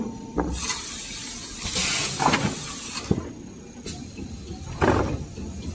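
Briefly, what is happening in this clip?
Glue-laminating toilet paper and kitchen towel machine running with a steady low rumble.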